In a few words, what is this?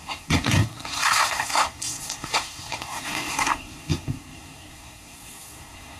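scissors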